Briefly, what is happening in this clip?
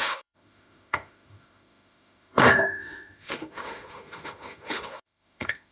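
Metal spoon scraping and stirring cocoa powder in a bowl, in two spells.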